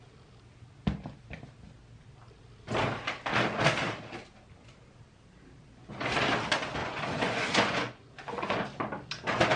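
A single sharp knock about a second in, as a metal insulated water bottle is set down on the table, followed by three stretches of loud rustling and handling noise.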